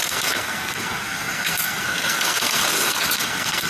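Paper grocery bags rustling and knocking as they are shifted into a car's hatchback cargo area, with scattered clicks and light thuds. A faint steady high tone runs underneath for most of it.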